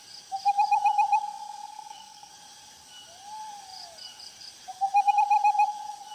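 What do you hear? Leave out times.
Owl calling again and again. There are short hooting notes that rise and fall.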